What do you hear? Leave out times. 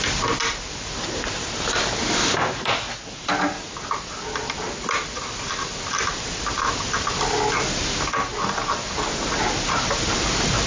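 Small, irregular clicks and taps as a plug-in attenuator module is handled with needle-nose pliers and pressed by hand into its socket in a Tektronix 466 oscilloscope's attenuator assembly. A few sharper clicks stand out among the faint handling noise.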